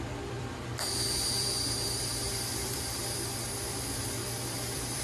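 TIG welding arc striking with a sharp crack about a second in, then burning with a steady high-pitched buzz and hiss on steel. A low steady machine hum runs underneath throughout.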